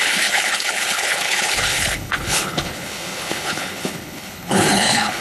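Spring water trickling and splashing into a small stone pool, a steady hiss for about two seconds. It then gives way to quieter sounds: a single sharp click, faint light ticks, and a short hiss near the end.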